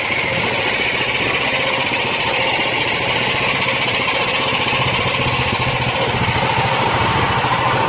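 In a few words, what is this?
boat engine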